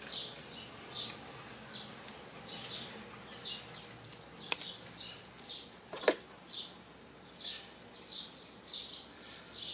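Birds chirping, a string of short high falling notes about two a second, with a sharp click about four and a half seconds in and a louder knock about a second and a half later.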